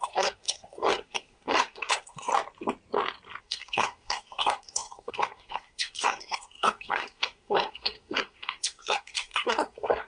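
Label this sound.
chewing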